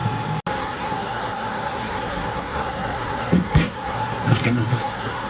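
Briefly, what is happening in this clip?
Hot-air blowers of a Zhuomao BGA rework station running steadily with a constant high whine while the station heats a chip on a TV motherboard through its soldering profile.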